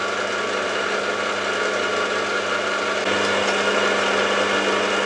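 Warco Super Major milling machine running, its spindle turning a spring-type edge finder: a steady motor hum with a whine from the drive. It gets slightly louder about three seconds in.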